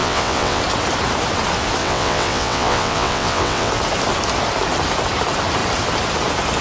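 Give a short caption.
Steady rain falling on forest leaves: an even hiss with scattered ticks of individual drops.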